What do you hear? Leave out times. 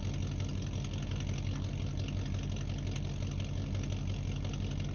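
Muscle car engine idling steadily in a large room, a rapid, even low pulsing of firing strokes that never revs up or down.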